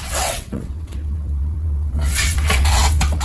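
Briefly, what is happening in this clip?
Blue masking tape being pulled and pressed along the edges of a wired glass pane in a steel door.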